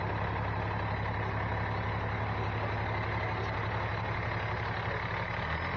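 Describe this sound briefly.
Heavy diesel tow-truck engine running steadily during the boom lift.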